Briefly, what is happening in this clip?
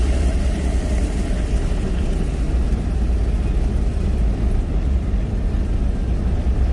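Cabin noise of a car driving along a sandy desert dirt track: a steady, loud low rumble of engine, tyres and road.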